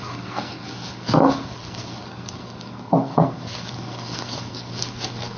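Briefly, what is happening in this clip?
Plastic cling film crinkling and rustling under gloved hands, with a few sharp knocks of wood and utensils.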